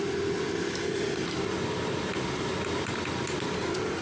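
A steady hum runs throughout, and a quick run of about seven sharp clicks falls around the middle.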